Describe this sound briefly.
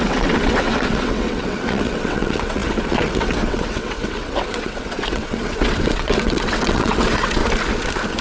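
Mountain bike descending a rough trail at speed: tyre noise on the trail surface with sharp knocks and rattles from the bike over bumps, under heavy wind noise on the microphone.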